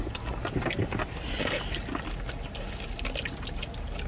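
Close-miked wet chewing of a ranch-dipped chicken wing: a run of small clicks and smacks from the mouth.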